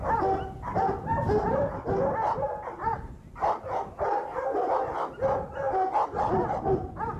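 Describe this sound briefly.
Dogs barking in a rapid, near-continuous string of sharp barks.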